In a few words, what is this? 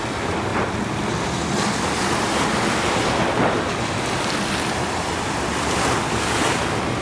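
ocean waves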